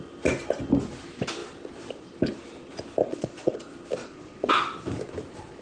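A plastic glue bottle squeezed upside down over a plastic mixing bowl, giving a run of irregular sharp clicks and knocks, with one short, rougher squirting burst about three-quarters of the way through as the bottle empties.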